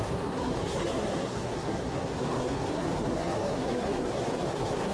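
Ocean surf washing against a rocky shore: a steady, loud rush of waves that does not let up.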